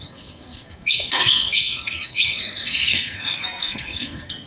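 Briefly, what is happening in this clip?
Small steel trowel scraping over fresh cement plaster on brick, with about four sharp clinks as it knocks against the masonry. Short bird chirps come and go behind it.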